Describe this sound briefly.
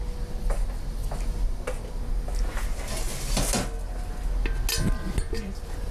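Stainless steel bowl and pots clattering: scattered light clinks and knocks.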